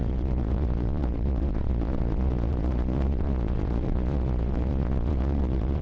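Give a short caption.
Steady, deep noise of jet engines and rushing air inside the cabin of a Ryanair Boeing 737 on landing approach with its flaps down, loud and unchanging throughout.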